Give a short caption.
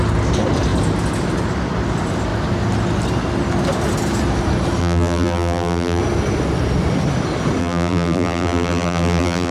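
Street traffic with city buses and cars passing.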